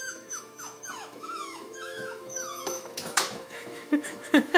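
A puppy whimpering in short, high whines, followed from about three seconds in by a dog's paws knocking and scrabbling on wooden stairs as it bounds up them, with several sharp knocks near the end as the loudest sounds.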